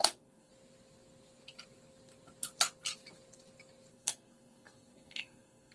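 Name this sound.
paper handling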